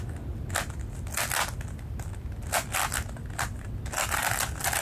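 Plastic 3x3 puzzle cube being turned by hand, its layers clicking and clacking as they snap round. There are a few spaced turns, then a quick run of them about four seconds in.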